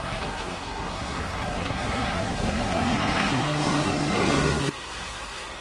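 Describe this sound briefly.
Emergency vehicle siren with other vehicle noise, and two spells of much louder heavy low rumble that start and stop abruptly.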